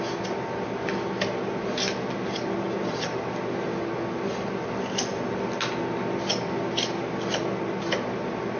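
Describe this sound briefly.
Small carving knife paring chips from a white cedar decoy body.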